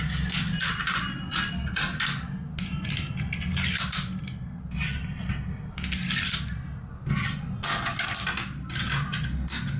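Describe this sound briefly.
Small plastic domino tiles clicking and clacking as they are handled and slid one by one into a toy domino train's plastic loading magazine.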